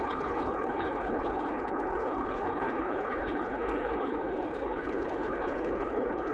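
Airbus A380's four Rolls-Royce Trent 900 turbofans at approach power as the jet passes low over the runway on short final: a steady jet rumble with a faint whine over it.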